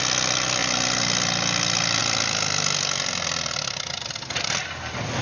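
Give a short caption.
Vintage farm tractor engine running hard under full load while pulling a weight sled.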